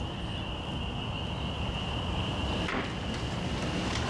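A steady high-pitched tone under a quiet pause, with a sharp click about three seconds in and two lighter clicks near the end as a house's front door is opened.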